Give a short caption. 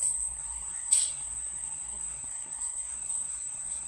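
Steady high-pitched insect chorus, an unbroken shrill trill, over a faint low rumble.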